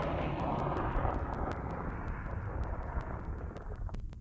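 Yamaha snowmobile running across lake ice: a low rumble of engine and track under a rushing hiss of wind, with a fast, even ticking. The hiss fades out about four seconds in as the sled slows, leaving the low rumble.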